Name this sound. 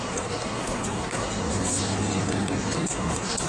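wiring connector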